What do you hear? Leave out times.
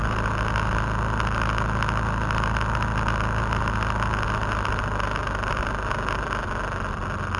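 KTM 990 SMT's V-twin engine running under way over a steady rush of wind.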